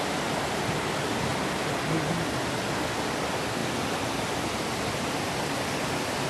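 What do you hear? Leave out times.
Rushing river water, a steady even rush.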